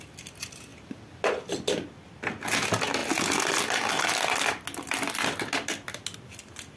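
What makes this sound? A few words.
plastic packaging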